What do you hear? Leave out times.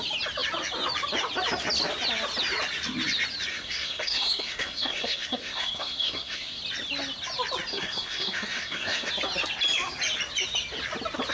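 A flock of chickens clucking and calling continuously, with a few louder sharp sounds scattered through.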